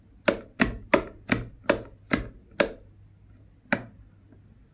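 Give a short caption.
Wide rocker wall light switch clicked on and off by a fingertip.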